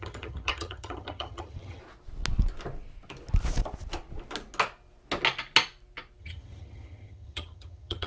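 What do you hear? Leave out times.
Single-stage reloading press being worked through its strokes to factory-crimp .416 Barrett rounds: the handle and ram clunk, and brass cartridges clink against the shell holder and the loading block in repeated clusters.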